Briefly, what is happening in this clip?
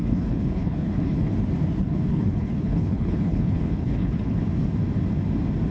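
Steady low rumble of a Boeing 757's engines and rushing air, heard inside the passenger cabin on approach, with a faint steady high tone above it.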